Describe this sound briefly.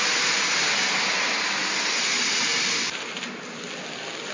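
Semi-automatic hot stamping machine running.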